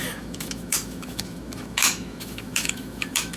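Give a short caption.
Small sharp metal clicks and taps from an AEA HP semi-auto carbine air rifle being handled and taken apart.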